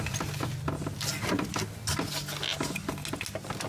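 Rubber spark plug wire boot being pushed and worked down onto a spark plug in a VW Golf Mk4 2.0 engine: soft rubbing with scattered small clicks, over a steady low hum.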